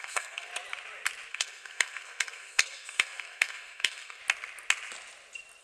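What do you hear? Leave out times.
Applause from a small crowd.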